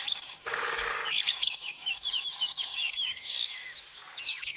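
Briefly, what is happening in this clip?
Many small birds chirping and singing together in overlapping quick whistled notes, some falling and some rising.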